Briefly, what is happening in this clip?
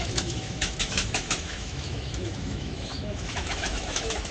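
Domestic pigeons cooing in a loft, a steady low murmur with scattered sharp clicks and scuffs.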